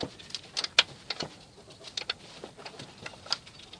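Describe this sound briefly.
Irregular sharp metallic clicks and taps as the nuts of a beadlock ring are undone one by one on an all-terrain vehicle wheel.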